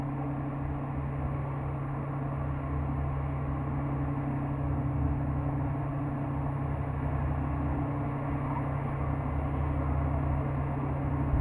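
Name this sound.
heavy machinery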